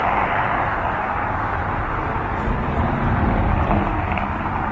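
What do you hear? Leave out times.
A road vehicle passing on a city street.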